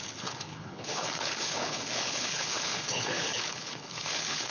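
Metal spatula and presses scraping and clinking on a flat steel griddle where hotteok cook, over a steady hiss that builds about a second in. A few short metallic rings come near the middle.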